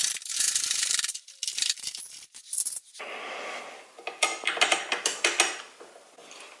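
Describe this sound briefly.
Small metal hardware clicking and rattling as bolts, washers and nuts are handled and fitted by hand into a steel license plate bracket, in sharp clinks and short bursts of jingling.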